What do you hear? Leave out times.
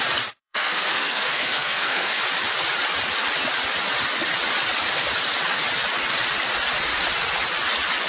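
Waterfall spilling in thin sheets down stepped rock ledges: a steady, bright hiss of falling water.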